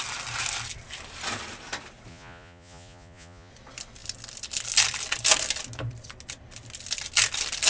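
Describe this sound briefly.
Sports card packs being torn open and their foil wrappers crinkled, with sharp clicks and taps of cards and cardboard being handled.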